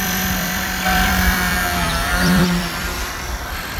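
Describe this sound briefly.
XK K110 micro RC helicopter flying.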